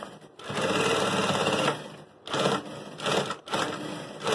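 Sun Special industrial sewing machine stitching a bag seam in short runs, stopping and starting several times as the bag is turned under the needle. The first run lasts over a second, and the later ones are each about half a second.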